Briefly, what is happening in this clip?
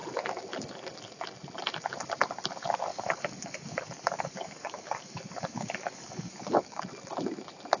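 Gas torch flame playing on a plastic yogurt cup, with irregular crackling and popping as the plastic chars and melts and the yogurt inside bubbles.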